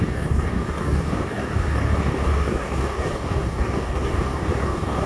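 Wind buffeting the phone's microphone while riding on a motorbike, with the rumble of the engine and road underneath.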